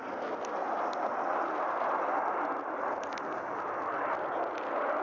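Saab JAS 39 Gripen fighter jet's single afterburning turbofan engine, a loud steady jet noise as the aircraft flies its aerobatic display, with a few faint clicks over it.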